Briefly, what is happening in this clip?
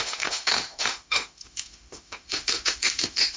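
Handling sounds of food prep: a plastic spoon scraping wet food out of a foil tray with scattered clicks.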